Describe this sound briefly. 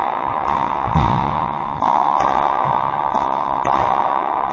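Racquetball rally: a few soft bounces of the ball.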